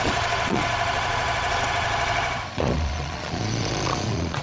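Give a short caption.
Small Ford hatchback's engine running steadily, heard from inside the cabin.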